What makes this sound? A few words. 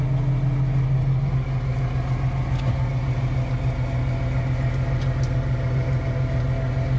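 boat engine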